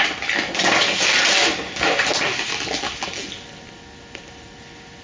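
Large paper wall-calendar pages rustling and flapping as they are handled and turned over, in a few bursts over about three seconds, the loudest about one and a half seconds in.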